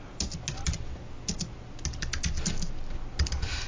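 Typing on a computer keyboard: an irregular run of keystrokes, some single and some in quick clusters.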